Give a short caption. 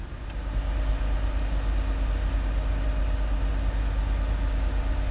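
A car-hauler truck's diesel engine running steadily.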